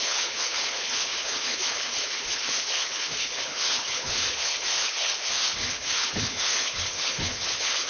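Hand-sanding the cut edge of a rigid foam insulation board: sandpaper rubbed back and forth in quick, even strokes, several a second, with a dry scratchy rasp.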